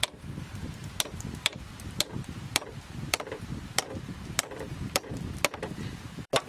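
A tool striking green bamboo over and over, sharp chopping knocks at about two a second, over a steady low rumble.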